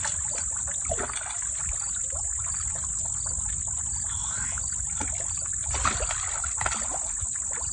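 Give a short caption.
Water splashing and sloshing in irregular bursts as two common snapping turtles wrestle in a shallow pond, over a steady high-pitched drone of insects.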